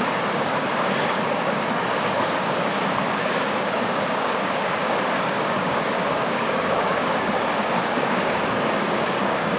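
Shallow, rocky trout river running over stones in a riffle: a steady rush of flowing water.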